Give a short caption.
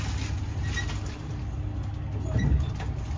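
A steady low rumble.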